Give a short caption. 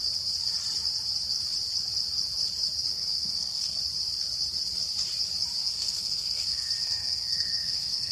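A steady, high-pitched chorus of insects, a continuous fast-pulsing buzz. A few faint short chirps come in small groups at intervals.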